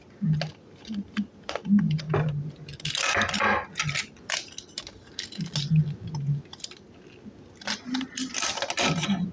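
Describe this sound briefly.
Small plastic and metal toy-train parts being handled: a toy fuel tanker wagon's wheel axle and plastic chassis clicking and knocking, with several short bursts of rattling.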